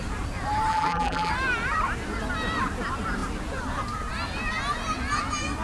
Berlin Tempelhofer Feld - kinderfest with kites
Berlin, Tempelhofer Feld, about 50 kids and their parents gathering, dozens of kites in the air
(SD702, DPA4060)
Deutschland, October 2019